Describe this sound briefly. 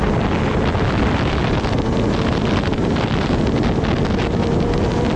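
Kawasaki Ninja ZX-10R's inline-four engine running at highway speed, largely buried under heavy wind rush on the microphone.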